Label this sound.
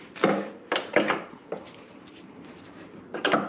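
bungee cord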